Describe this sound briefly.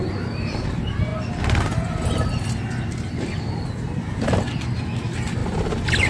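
Pigeons cooing faintly, with a few soft knocks and clicks.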